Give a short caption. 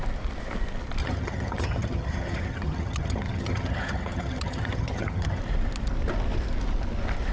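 Mountain bike rolling over a dry dirt-and-gravel track: steady wind rumble on the action camera's microphone with tyre noise, and scattered sharp clicks of gravel and bike rattle.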